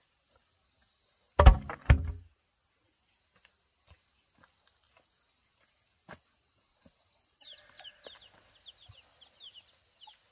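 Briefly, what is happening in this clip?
A steady high insect drone runs throughout.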